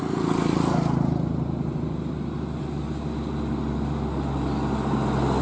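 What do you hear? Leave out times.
Hino heavy trucks' diesel engines driving past.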